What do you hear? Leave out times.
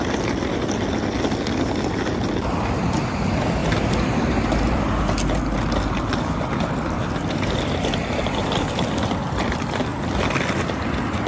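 Steady outdoor traffic rumble with wind buffeting the microphone and a few faint handling clicks.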